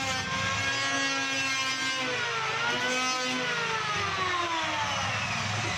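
Electric wood planer running loud, its motor whine sliding slowly down in pitch, climbing back quickly about halfway through, then sliding down again.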